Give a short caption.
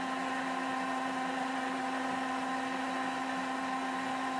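BlendyGo 3 portable bottle blender switched on and running steadily, blending milk and fruit, with an even motor whine.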